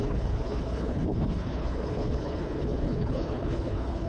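A steady engine drone with a few held tones, over a strong low rumble of wind on the microphone.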